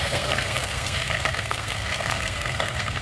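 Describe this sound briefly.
Onions frying in hot oil in a pot, sizzling steadily while a wooden spatula stirs them and scrapes the pot with small ticks.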